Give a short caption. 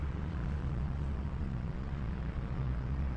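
Steady road and engine noise from a car driving at speed on a multi-lane expressway.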